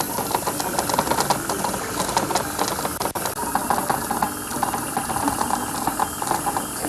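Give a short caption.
Compressed-air airbrush hissing steadily while the stepper motors of a 3D-printed CNC airbrush rig buzz and whir, with constant quick changes as the head moves back and forth and the extruder stepper works the paint quantity.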